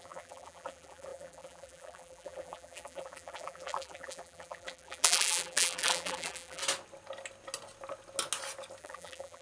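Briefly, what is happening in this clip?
Metal cooking spoon and fork clinking and scraping against an aluminium pot and its lid in several short clattering bursts, as boiled green banana and yam are lifted out and fork-tested for doneness.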